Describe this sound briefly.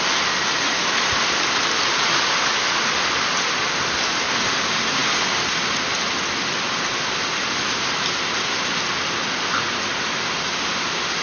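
Steady, heavy rain falling, an even dense hiss of raindrops.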